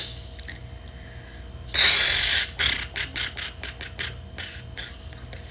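A woman blowing out breath through pursed lips: a short puff right at the start and a longer, louder one about one and a half seconds in. A string of short soft noises follows.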